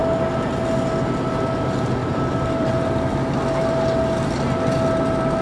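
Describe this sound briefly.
Riverside city ambience: a steady mechanical hum holding one constant tone throughout, over an even wash of background noise and the indistinct chatter of people nearby.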